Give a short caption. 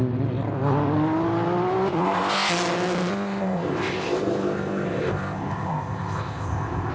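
Race cars passing at speed on a road course.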